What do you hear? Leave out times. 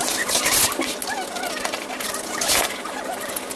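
Scissors cutting through a fabric-backed leather sheet: faint snipping and rustling of the sheet, with a few sharp clicks.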